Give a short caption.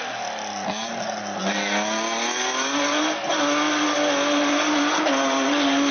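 Rally cars driven hard one after another: engines revving up and dropping back again and again through gear changes and lifts, with tyres skidding and squealing.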